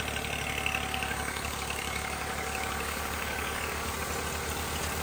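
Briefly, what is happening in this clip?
Tractor diesel engine running steadily while it powers a grain thresher.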